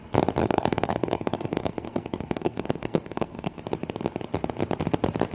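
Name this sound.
tapping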